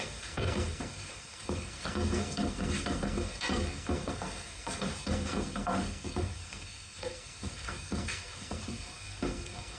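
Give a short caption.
Wooden spatula stirring and scraping through a tomato and cuttlefish sauce in a metal frying pan.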